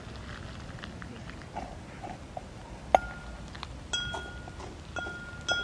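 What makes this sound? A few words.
metal clink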